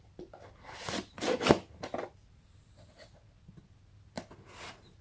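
Box cutter slicing through packing tape on a cardboard box: a few short scratchy strokes, the loudest near the end.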